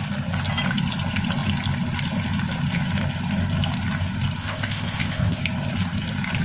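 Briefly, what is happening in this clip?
Hot oil sizzling and crackling steadily around pandan-leaf-wrapped chicken pieces deep-frying in a small pot, with a steady low hum underneath.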